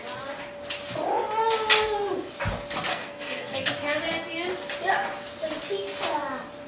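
Wordless voices, with a high-pitched call that rises and falls about half a second in, over a steady faint hum and a few light knocks.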